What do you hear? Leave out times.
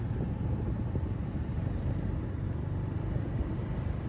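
Riding in a tuk-tuk through city traffic: a steady low engine rumble with road and wind noise and the sound of surrounding motorbikes and cars.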